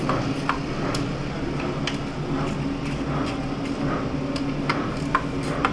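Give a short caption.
Scattered metallic clinks and taps of hand tools on a race motorcycle's rear wheel and brake parts as a mechanic works under it, over a steady low hum.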